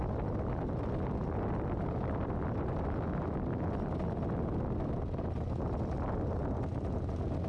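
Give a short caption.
Kawasaki Vulcan 900's V-twin engine running steadily as the motorcycle rides along, with wind buffeting the microphone.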